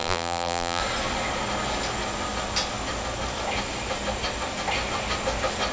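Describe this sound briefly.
Steady hiss and low hum of a food-stall kitchen, with a few light clicks and taps from handling.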